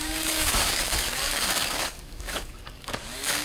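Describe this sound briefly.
Elecicopo 21V cordless trimmer's electric motor whining as its metal blade cuts tall grass.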